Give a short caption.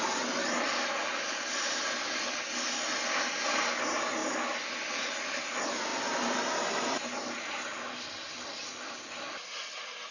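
Gas torch flame hissing steadily as it heats a cast bearing hub for a braze repair.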